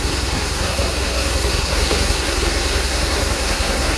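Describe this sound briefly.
2007 BMW R1200RT's 1170 cc air/oil-cooled boxer twin idling steadily.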